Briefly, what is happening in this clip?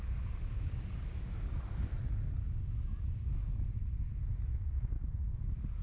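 Wind buffeting the microphone of a hang glider pilot in flight: a loud, steady low rumble.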